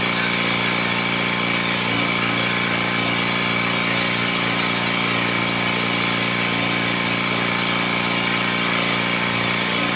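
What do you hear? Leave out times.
Pressure washer running steadily at an even, unchanging level.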